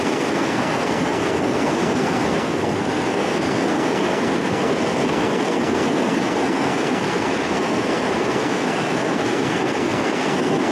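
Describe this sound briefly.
River in flood pouring over a low mill dam: a loud, steady rush of water that does not change.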